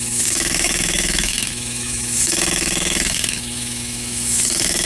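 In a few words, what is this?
engraving tool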